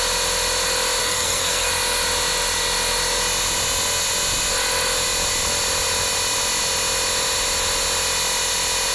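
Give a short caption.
Motor and rotors of a remote-control aircraft running steadily in a hover, a loud unbroken whine made of several fixed tones over a rushing noise, heard close-up through the aircraft's own onboard camera.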